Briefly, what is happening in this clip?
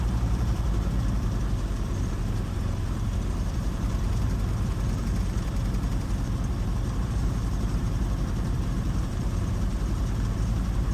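Light aircraft's piston engine and propeller running at low power, heard from inside the cockpit.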